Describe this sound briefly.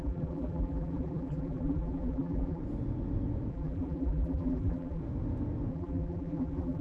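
Steady road noise inside a car cruising at highway speed: an even low rumble of tyres and engine heard from the cabin.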